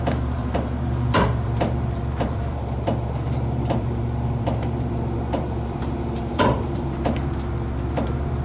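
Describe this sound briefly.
Rear-loader garbage truck's engine idling steadily, with scattered sharp knocks and clatters.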